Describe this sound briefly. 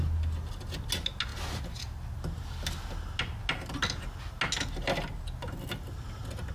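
Pliers and metal brake parts clicking and clinking as a parking brake cable end is worked into place at the rear brake, in scattered irregular ticks.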